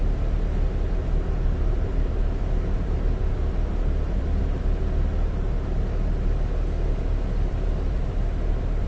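Cabin sound of a New Flyer D40LF transit bus with its Cummins ISL9 8.9-litre diesel idling steadily while stopped. A faint high hiss comes in near the end as the bus starts to move off.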